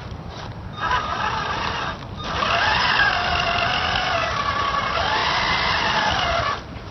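Tamiya F350 Highlift RC truck's electric motor and gears whining as it drives on pavement: a short burst about a second in, then a longer run from about two and a half seconds until near the end, the pitch rising and falling with the throttle.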